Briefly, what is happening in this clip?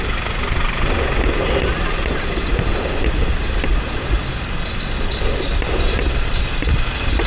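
Motorbike moving slowly: a steady low rumble.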